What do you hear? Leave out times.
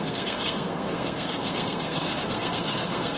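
Sandpaper rubbed by hand on a rust-stained painted steel trailer rim, a fast back-and-forth scratching that scuffs the old finish down for repainting. The scrubbing stops briefly several times.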